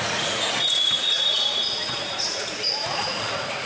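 Basketball game in an echoing gym: voices in the hall, a ball bouncing on the hardwood court, and brief high squeaks of sneakers on the floor about a second in and again near the end.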